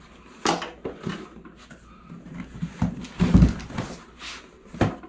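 Small cardboard boxes being lifted out of a shipping box and set down on a table: a string of knocks, thumps and scuffs, the loudest about three and a half seconds in.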